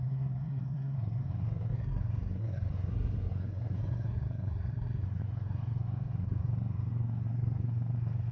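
Kawasaki Teryx side-by-side's engine running with a steady drone as it pushes through flood water, with water spray splashing over the front of the machine.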